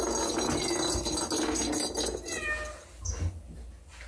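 Cat meowing, with a call that falls in pitch a little past halfway through.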